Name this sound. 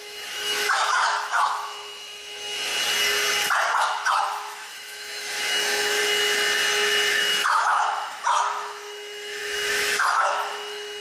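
vacuum cleaner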